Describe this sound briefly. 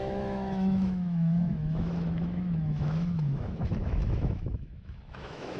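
Stihl two-stroke chainsaw revving to full throttle in three long bursts.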